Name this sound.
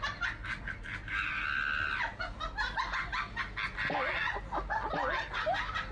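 laughter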